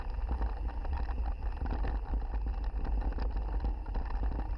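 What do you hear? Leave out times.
Steady wind rumble on the microphone and the rattling and knocking of a mountain bike ridden over a bumpy dirt and grass trail, picked up by a camera mounted on the bike.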